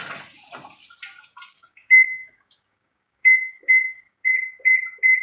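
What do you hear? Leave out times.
AQUA S70KT washing machine's control panel beeping as its buttons are pressed.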